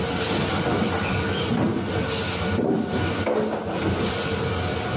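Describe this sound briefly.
Heavy factory machinery running.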